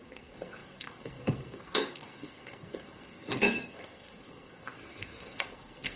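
A metal spoon scraping and clinking against an opened tin can of pâté, a few short scrapes and taps, the loudest about three and a half seconds in.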